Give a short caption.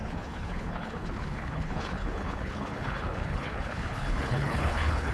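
Steady road traffic noise from a busy city street.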